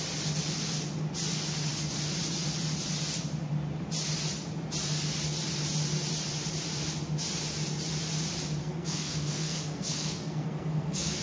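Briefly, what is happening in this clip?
Compressed-air gravity-feed spray gun hissing as it sprays paint, cutting out briefly a dozen or so times as the trigger is let off between passes, over a steady low hum.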